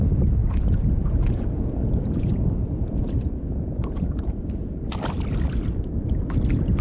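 Wind buffeting the microphone over small waves lapping against a kayak's hull, with scattered short splashy clicks and a cluster of them about four and a half seconds in.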